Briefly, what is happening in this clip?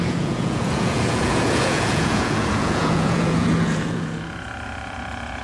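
Small surf washing onto a sandy, rocky shore with wind, a steady rushing noise.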